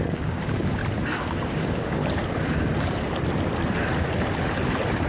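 Floodwater sloshing and splashing as someone wades through it, with wind rumbling on the phone's microphone.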